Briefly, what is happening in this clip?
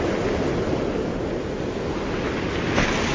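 Ocean surf: waves washing in.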